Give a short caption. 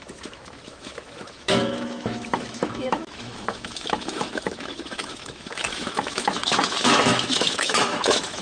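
Live crabs clicking and scraping against a stainless steel bowl as hands sort through the pile and work on their legs and claws.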